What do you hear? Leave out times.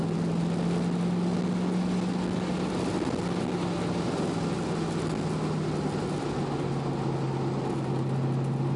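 Engine of a 1993 Mazda RX-7 swapped to a GM LS1 V8, heard from inside the cabin, running at steady moderate revs under road and wind noise.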